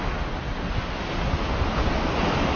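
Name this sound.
ocean waves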